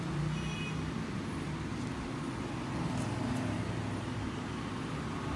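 Steady low background rumble of the kind PANN files as road traffic, with a brief faint high tone about half a second in.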